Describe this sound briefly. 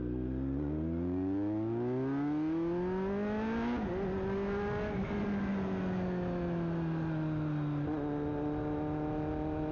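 Kawasaki Z900 motorcycle's inline-four engine running under way.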